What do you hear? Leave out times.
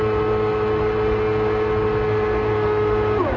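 Onboard sound of a McLaren Formula One car's 2.4-litre V8 at a race start. It is held at steady high revs on the grid.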